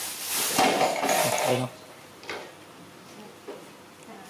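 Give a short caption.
Dishes and metal utensils clattering on a stainless steel table.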